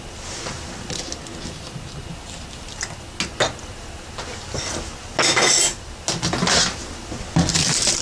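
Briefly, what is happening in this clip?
Scattered clinks, knocks and crinkles from hands working a wooden bridge-removal jig and aluminium bubble-foil insulation on an acoustic guitar top.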